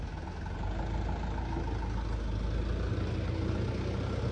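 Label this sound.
truck engine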